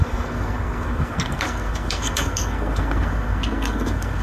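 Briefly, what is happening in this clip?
Close-up eating sounds: scattered sharp clicks and smacks of chewing and of fingers and food against plates.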